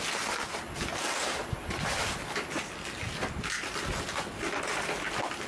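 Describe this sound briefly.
Packing material being stripped off rack bars: cardboard, tape and plastic wrap crinkling, rustling and tearing in irregular bursts.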